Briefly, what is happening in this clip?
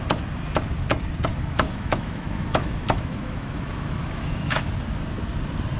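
A cleaver chopping meat in irregular runs of sharp strikes, over a low, steady rumble of street traffic.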